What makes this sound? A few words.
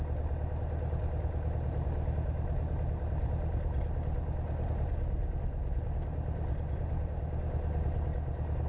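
airplane engine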